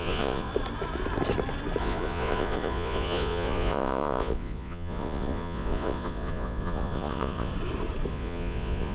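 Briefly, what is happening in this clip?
Traxxas TRX-4 Sport RC crawler driving over rock: the whine of its electric motor and gears wavering with throttle, with scattered clicks and knocks of the tyres and chassis on stone.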